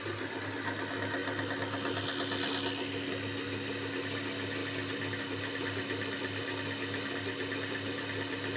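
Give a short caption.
Diesel injector test bench running with a Siemens Continental common-rail injector firing on it: a steady machine hum under a fast, even mechanical ticking, the sign that the injector is now firing after being set up.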